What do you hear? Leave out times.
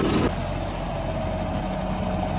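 Claas Jaguar 950 forage harvester and the John Deere tractors alongside it, running steadily as they chop and load maize: a loud, even machine drone with a held whine.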